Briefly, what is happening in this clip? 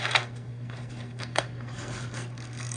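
Small cardboard candy box (Nestlé Buncha Crunch) being torn open by hand: a series of short, sharp rips and snaps as the paperboard top is pulled apart.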